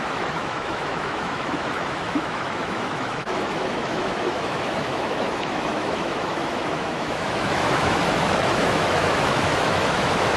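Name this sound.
creek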